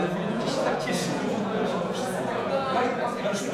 people talking after a meeting in a specious room in Spot. in one of the groups Chris Watson is explaining how a high frequency detector works. (sony d50)